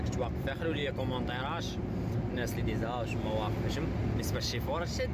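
Heavy lorry heard from inside its cab while driving: a steady low engine and road drone, with a person's voice coming and going over it.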